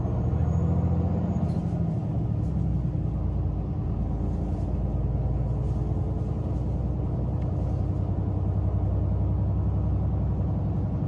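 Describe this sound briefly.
Toei city bus driving, heard from inside the passenger cabin: a steady low engine and road rumble.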